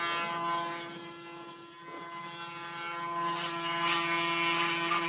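Electric hair clippers running with a steady hum while cutting a fade at the side of a man's head. The cutting hiss gets louder in the second half.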